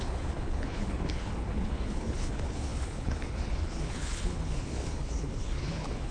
pond covered with thin, smooth ice, collecting and throwing small stones on to the surface, passers-by chatting, cars passing